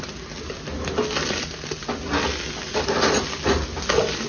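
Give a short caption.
A metal slotted spoon stirring shredded pork frying in a large aluminium pot.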